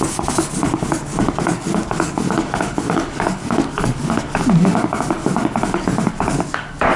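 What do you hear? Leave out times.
Plastic rolling pin worked back and forth over a thin sheet of dough on a floured countertop.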